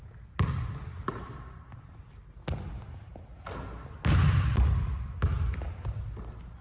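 Basketball bouncing on a hardwood gym floor, single sharp hits a second or so apart, each echoing in the large hall. About four seconds in comes the loudest, longest-ringing hit as a shot reaches the rim, followed by more bounces.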